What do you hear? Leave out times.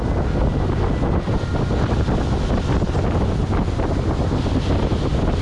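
Bass boat running at speed across a lake: wind buffeting the microphone over the rush of water past the hull.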